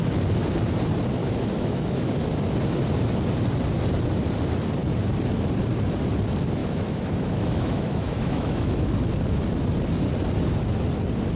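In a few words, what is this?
wind noise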